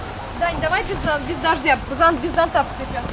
St Petersburg, Russia, Aurora - The Cruiser Aurora Museum
9 August 2011, 13:00